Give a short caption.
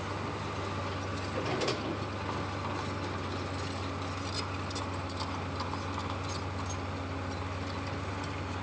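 Diesel engine of earth-moving machinery running steadily, with scattered knocks and clanks.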